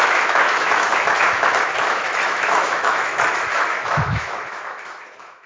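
Audience applauding, a dense patter of many hands clapping that fades out over the last two seconds. There is a short low thud about four seconds in.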